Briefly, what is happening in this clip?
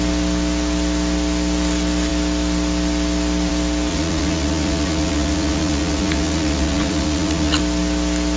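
Steady electrical mains hum with constant hiss, and a few faint clicks scattered through.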